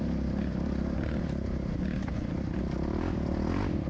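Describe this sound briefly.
Off-road trail motorcycle engine running steadily while riding, with a few brief knocks and scrapes along the way.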